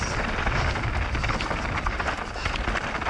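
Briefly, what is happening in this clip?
Mountain bike riding down a dusty dirt trail: wind rushing over the camera microphone and tyres rolling on loose dirt, with frequent clicks and rattles from the bike.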